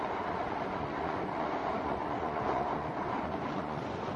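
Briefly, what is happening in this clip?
Diesel freight locomotive hauling a loaded coal train of hopper wagons past: a steady noise of engine and wheels on the rails.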